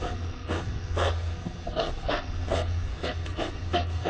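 European hedgehogs snorting during the courtship circling known as the hedgehog carousel: short huffs in a steady rhythm, about two to three a second. A low steady hum runs underneath.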